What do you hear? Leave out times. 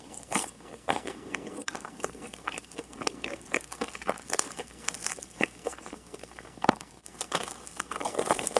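Close-miked bites into a crisp toasted sandwich bread filled with Nutella.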